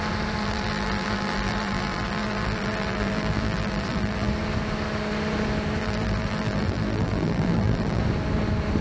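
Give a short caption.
XK X380 quadcopter's electric motors and propellers humming steadily, heard from the drone's own camera, with wind hiss on the microphone.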